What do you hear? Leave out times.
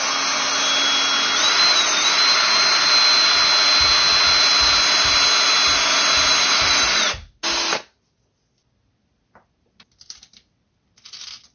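DeWalt cordless drill boring through a 3/8-inch (10 mm) HDPE plastic sheet.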